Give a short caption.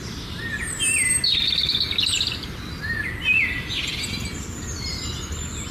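Birdsong: several birds chirping and singing rapid trills in repeated bursts over a faint steady hiss.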